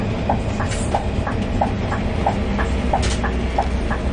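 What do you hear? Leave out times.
Scania K410 coach at highway speed heard from inside the cab: the steady drone of the engine mixed with tyre and road noise.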